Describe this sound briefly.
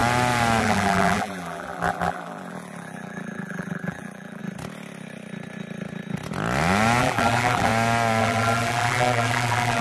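Large chainsaw ripping lengthwise along a log, its engine pitch wavering up and down as the load on the chain changes.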